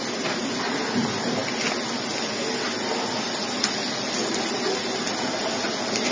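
Lentil fritters sizzling steadily in hot oil in a pan, with a few faint crackles. A single sharp click comes right at the start.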